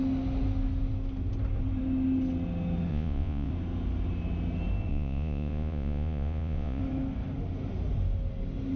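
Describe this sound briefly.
Volvo excavator's diesel engine and hydraulics heard from inside the cab.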